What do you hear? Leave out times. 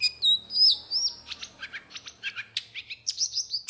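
A caged long-tailed shrike (cendet), in moult, calling loudly in rapid strings of harsh, high notes.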